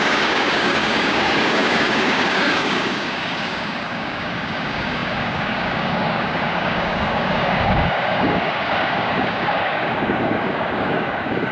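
Electric trains on a double-track line: the loud rushing rumble and wheel noise of a train passing close, which fades about three seconds in. Then an ED4M electric multiple unit approaches, its rumble building with a low thump and a run of wheel knocks over the last few seconds.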